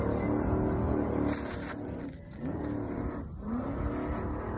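Go-fast powerboat's engines running hard at speed, with rushing water and wind noise; the engine pitch dips and climbs back twice in the second half, and there is a short hiss about one and a half seconds in.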